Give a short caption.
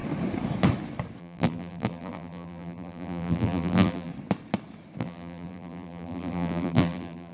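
Aerial fireworks shells bursting in quick succession.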